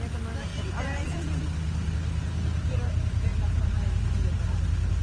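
A vehicle engine idling, a steady low hum that grows louder in the second half.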